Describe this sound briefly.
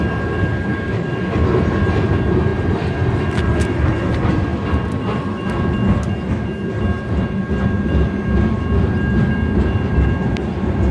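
Freight cars of a mixed freight train rolling through a grade crossing.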